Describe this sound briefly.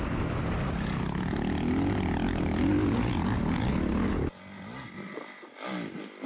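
Dirt bike engine being ridden hard on a rough trail, its pitch rising and falling with repeated revving as the throttle is worked.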